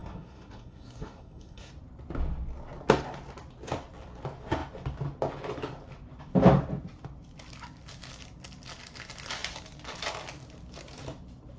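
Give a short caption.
A 2015-16 Upper Deck Contours hockey card box being opened and its foil-wrapped packs handled: scattered taps and clicks of cardboard and packs.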